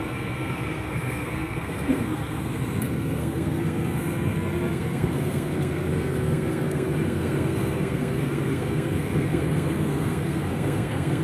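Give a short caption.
City bus engine and running noise heard from inside the passenger cabin while the bus drives.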